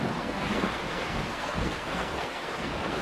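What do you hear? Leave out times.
Water splashing and sloshing around a kayak, with wind buffeting the microphone in irregular low thumps.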